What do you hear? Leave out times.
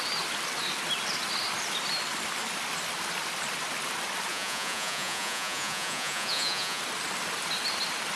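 Forest stream running over mossy rock ledges in small cascades, a steady rush of water. High songbird chirps break in now and then.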